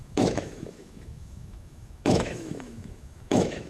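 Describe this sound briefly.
Low-noise consumer fireworks going off.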